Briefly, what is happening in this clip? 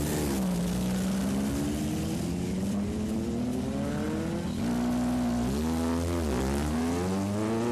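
Kawasaki inline-four superbike engines revved hard in quick throttle blips.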